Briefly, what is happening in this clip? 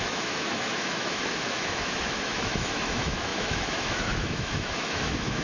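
Shallow rocky stream rushing over stones and down a small cascade.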